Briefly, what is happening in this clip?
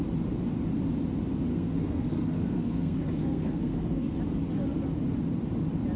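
Steady, loud cabin noise of a Boeing 737 jet airliner in flight, heard from a window seat: a constant low rumble of engines and airflow that stays even throughout.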